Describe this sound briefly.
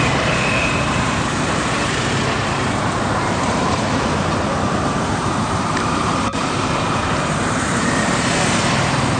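Steady road traffic noise.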